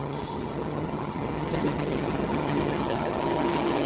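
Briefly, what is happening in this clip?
Freight train hauled by an E494 electric locomotive passing through a station.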